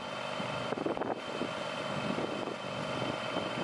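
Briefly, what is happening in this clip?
Engines idling steadily, a low even hum.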